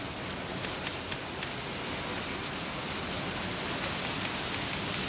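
Steady rain falling on a wet street, an even hiss with scattered faint drip ticks.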